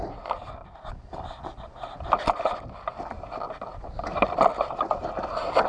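A Dodge Durango's rear liftgate shuts with one sharp thump, followed by scattered clicks, knocks and scraping as the gate is handled to check that the repaired latch holds.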